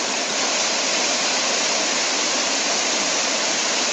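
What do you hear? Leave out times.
Rushing stream running over rocks: a steady, even rush of water.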